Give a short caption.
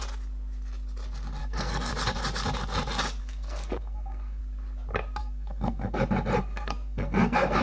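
Hand filing of a small steel part at a bench vise: runs of quick scraping file strokes with short pauses between them, over a faint steady low hum.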